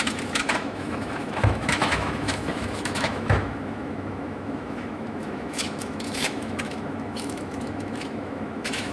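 Foil wrappers of cream-cheese portions crinkling in bursts as they are peeled open by hand, with two dull knocks on the steel counter about one and a half and three and a half seconds in.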